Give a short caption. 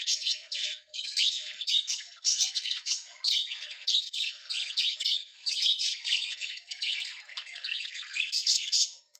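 A flock of budgerigars chattering without a break, a dense mass of fast, high chirps.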